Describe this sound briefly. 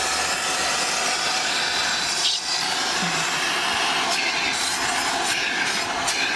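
Upholstery extraction vacuum running steadily as its wand is drawn across a fabric car seat, with a rushing suction noise and some scraping of the tool on the cloth.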